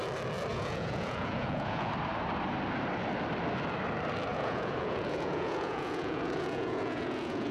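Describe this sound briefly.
Jet noise from an F-22 Raptor flying past overhead on afterburner: a loud, rushing engine sound that swells and sweeps with a phasing whoosh as it passes.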